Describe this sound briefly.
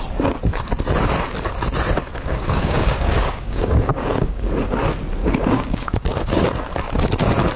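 Freezer frost being bitten and chewed: a dense, unbroken run of crunching and crackling as the packed, snow-like ice is bitten off and crushed between the teeth.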